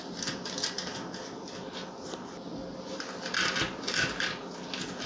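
Handheld garlic press being pushed down and worked over garlic clove halves on a bamboo cutting board: a scattering of short crunches and scrapes, thickest about three and a half seconds in.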